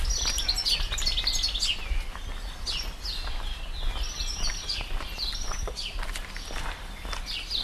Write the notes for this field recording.
A man using a chainsaw in his garden. Cars passing in the street, Recorded with a Zoom H1n.